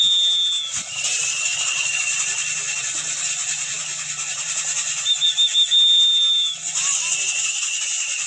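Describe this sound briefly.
Bullock-driven wooden kharas flour mill squealing as it turns.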